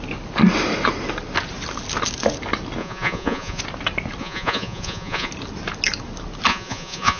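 Close-miked mouth chewing with small wet clicks and crackles, then a crisp crunch about two-thirds of the way through as a fresh cucumber slice is bitten.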